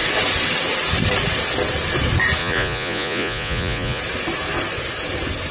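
Chopped tomatoes and onions sizzling in hot ghee in an aluminium pressure cooker, stirred with a metal slotted spatula. The spatula scrapes and clicks against the pot a few times, around one and two seconds in.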